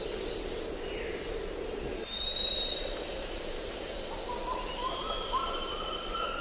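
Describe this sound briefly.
Forest birds calling.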